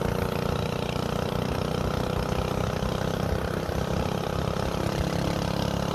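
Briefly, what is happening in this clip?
Small dirt bike engine running while riding.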